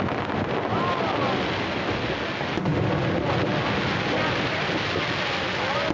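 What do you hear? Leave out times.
Aerial fireworks shells bursting in a dense run: continuous rumbling booms and crackle.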